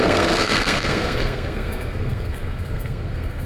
Ln., Xinxing Rd., Beitou Dist., Taipei City - Firework
Firework, Binaural recordings, Sony PCM D50 + Soundman OKM II
Taipei City, Taiwan, 20 October 2013